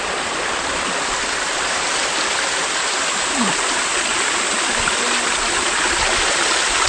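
Stream water flowing, a steady rushing hiss that grows slightly louder toward the end.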